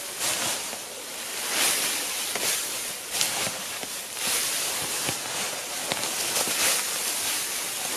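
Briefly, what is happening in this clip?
Dry dead leaves rustling and crackling as armfuls are carried and dumped onto a stick-frame debris hut, with footsteps in the leaf litter.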